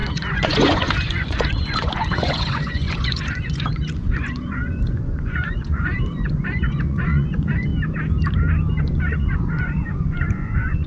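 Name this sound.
birds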